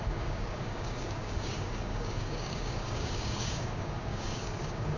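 Steady low rumble inside an enclosed Ferris wheel gondola as the wheel turns, with no distinct events.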